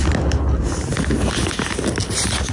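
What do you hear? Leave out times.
Glossy paper pages of a puzzle catalogue booklet being handled and turned by hand: irregular rustling and crinkling with many small crackles, faint.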